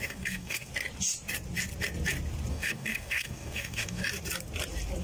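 Knife scraping the scales off a whole fish, in quick short strokes about five a second.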